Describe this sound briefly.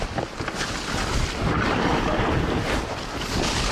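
Wind buffeting the microphone over a mountain bike's tyres rolling down a snowy dirt trail, with many short knocks and rattles from the bike over bumps.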